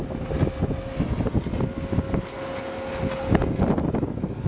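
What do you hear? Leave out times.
Wind buffeting the camera's microphone high up on a parasail, a rough, gusty rumble with irregular thumps.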